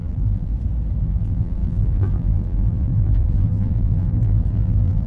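Steady low rumble of a moving train heard from inside the passenger carriage, with a few faint ticks.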